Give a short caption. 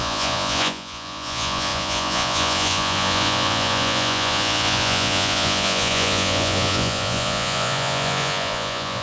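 A 1951 GMC pickup truck's engine running and driving off.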